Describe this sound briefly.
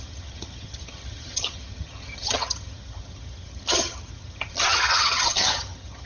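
A small dog sneezing over and over: a string of short, sharp nasal bursts.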